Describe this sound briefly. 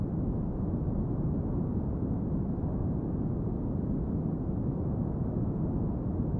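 Steady airliner cabin noise: jet engine and airflow drone heard from inside the cabin, a dull, even rush with no breaks or changes.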